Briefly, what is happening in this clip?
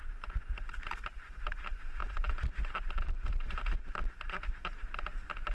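Helmet-camera sound of a mountain bike ride on a dirt trail: wind buffeting the microphone, with a constant rattle and clatter of the bike and camera over the bumps.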